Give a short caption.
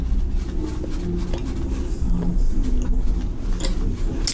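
A person chewing a gummy candy, with scattered wet clicks and smacks from the mouth and a few short, low humming sounds.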